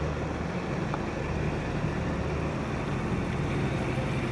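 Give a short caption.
440 cubic-inch Mopar big-block V8 running through high-performance exhaust manifolds and dual exhaust, idling and moving the car at low speed.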